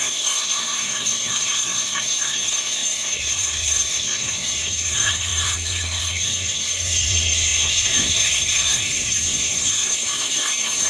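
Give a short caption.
High-speed dental handpiece (air turbine) with a diamond bur whining steadily as it grinds the chewing surface of a plastic typodont molar during occlusal reduction.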